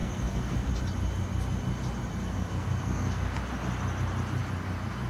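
A loud, deep rumbling drone with sustained low notes, steady throughout, with a faint high tone above it.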